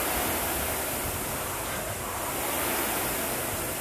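Rowing machine's fan flywheel spinning with a steady rushing whoosh that swells with each pull, roughly every two and a half seconds.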